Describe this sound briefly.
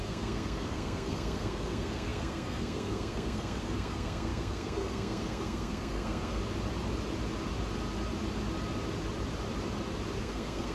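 Steady noise of a New York City subway train, a low rumble and hiss with a faint hum, unchanging and without breaks.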